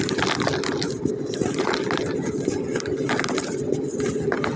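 Hands crumbling and breaking lumps of slightly damp pure cement, many short, irregular crunches and cracks as chunks snap and crumble apart, over a steady low background hum.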